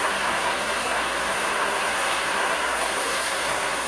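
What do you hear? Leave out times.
Handheld gas torch burning with a steady rushing flame while it heats copper pipe and brass fittings for sweat soldering.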